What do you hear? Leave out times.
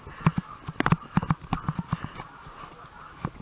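Rapid, irregular thumps and rustling of hurried movement through brush and over dirt, with the recording jostled and knocked throughout.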